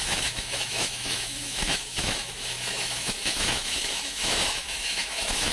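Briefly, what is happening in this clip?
Oxy-fuel cutting torch hissing steadily as its flame cuts through a steel floor plate, with irregular crackles and pops all through.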